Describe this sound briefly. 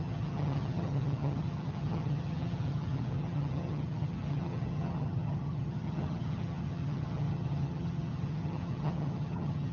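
Train running through a tunnel, heard from the driver's cab: a steady low rumble with faint, irregular clicks.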